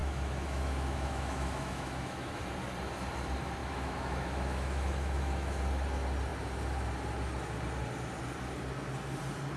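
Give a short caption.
A Rhaetian Railway locomotive passing a level crossing, heard from inside a car with its engine running.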